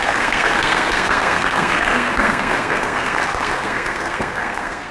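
Audience applauding, the clapping strongest at the start and dying away toward the end.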